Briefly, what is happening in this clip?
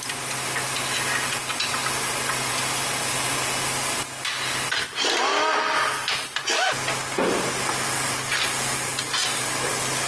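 Clinks, clicks and scrapes of 700R4 transmission parts being handled as the valve body is lifted off and the separator plate worked on, over a steady low hum and hiss.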